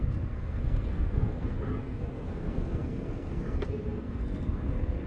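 Wind rushing over an action camera's microphone and road rumble during a ride along a road, a steady low buffeting that rises and falls, with faint hum from nearby vehicles.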